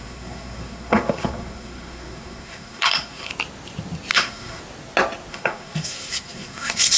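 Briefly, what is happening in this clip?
Getting ready by hand: rustling, with scattered light clicks and knocks of small objects being picked up and set down.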